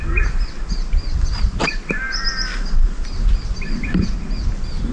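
Small birds chirping over and over, with one longer call about two seconds in, over a low rumble of wind on the microphone. There are two sharp knocks, at about two seconds and four seconds in.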